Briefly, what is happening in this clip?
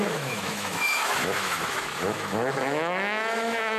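Small rally cars passing one after another in cut-together clips, each engine revving up and falling back repeatedly through gear changes and corners. Citroën C2 rally cars through most of it, and a Peugeot 208 rally car in the last moment.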